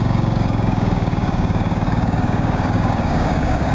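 Motorcycle engine running steadily at low road speed, heard close from on board the bike.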